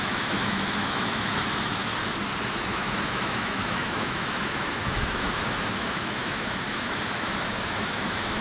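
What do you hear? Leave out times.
Tall waterfall falling down a steep rock face, a steady dense rush of water.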